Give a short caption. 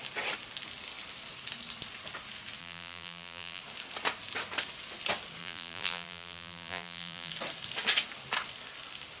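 Burger patties topped with pineapple rings sizzling steadily on a cast-iron griddle plate over a charcoal kettle grill, with scattered sharp clicks and ticks through the sizzle.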